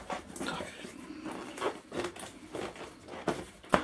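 Rubber bicycle tyre being worked onto a metal rim by hand: irregular rubbing and scraping of the bead against the rim, with a sharp click near the end.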